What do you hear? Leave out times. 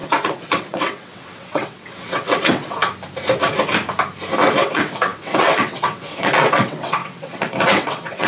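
A twca cam (hook-bladed crooked knife) slicing thin shavings from green cherry wood as it hollows a bowl.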